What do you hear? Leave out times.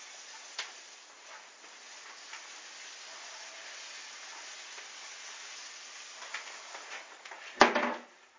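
Crushed malt grain pouring steadily into hot strike water in a cooler mash tun while mashing in, a continuous hiss.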